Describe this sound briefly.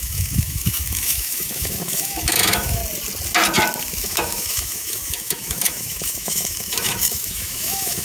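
Sausages sizzling on a grill, a steady hiss of fat cooking, broken by a few sharp cracks.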